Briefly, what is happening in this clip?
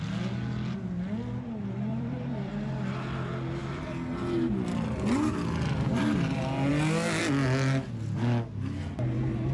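Off-road race truck engines revving hard, their pitch rising and falling again and again over a steady low drone.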